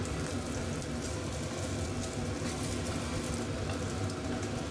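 Egg-coated slices of luncheon meat sizzling and crackling in hot oil in a nonstick frying pan, over a steady low hum.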